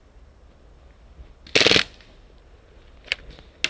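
Airsoft gun firing a short full-auto burst of about a third of a second, close by, a little under two seconds in. It is followed near the end by two sharp clicks.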